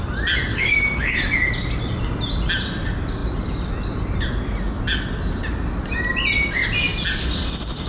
Huldenberg, Belgium - Grootbroek swamp
Grootbroek is a swamp and a pond, located in Sint-Agatha-Rode and Sint-Joris-Weert. Into the swamp, distant noise of the pond, and a blackbird singing.